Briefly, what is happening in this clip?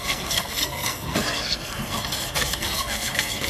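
Metal wire whisk stirring a thick mixture of mashed ube and milk in a stainless steel pan, a fast, even scraping and clicking of the wires against the pan. The mixture is warming up on the burner but is not yet boiling.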